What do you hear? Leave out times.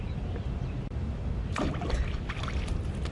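Low wind rumble on the microphone at open water.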